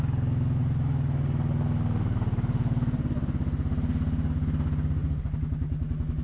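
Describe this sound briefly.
Can-Am Outlander 700 Pro XU ATV engine running while riding.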